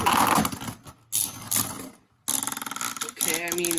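Two Beyblade spinning tops striking each other in a plastic stadium: a sharp hit at the start and loud rattling clashes just after, then scattered clicks and, from about halfway, rapid rattling and scraping as one top loses spin and wobbles.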